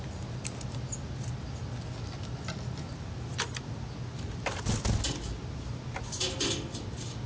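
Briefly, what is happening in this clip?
A small bird's wings flapping as it comes and goes from a wooden barrel rim.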